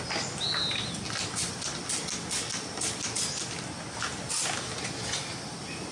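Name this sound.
handling objects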